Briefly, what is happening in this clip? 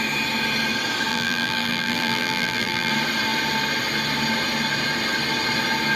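Old geared lathe turning a truck brake drum while the tool bit cuts its inner braking surface: a steady, high-pitched machine whine of several tones over a scraping hiss from the cut.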